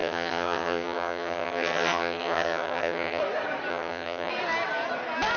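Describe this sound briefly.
Several people talking at once close to the microphone: loud, overlapping chatter in a crowded room.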